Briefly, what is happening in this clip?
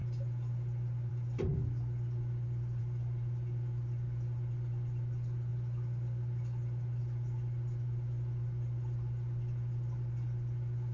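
K40 laser cutter running with a steady low hum.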